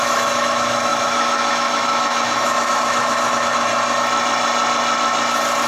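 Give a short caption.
Chef's Choice Diamond Hone 100 electric knife sharpener running with a steady motor hum and whine while a dull knife blade is drawn through its diamond-abrasive sharpening stage.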